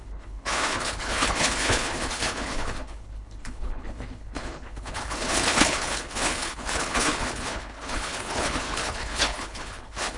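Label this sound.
plastic bag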